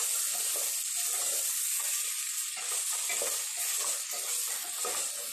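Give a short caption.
Raw chicken pieces sizzling in hot oil with onions, tomatoes and ginger-garlic paste in a non-stick pot, stirred with a wooden spatula. The spatula scrapes and turns the pieces in short, irregular strokes over a steady sizzle.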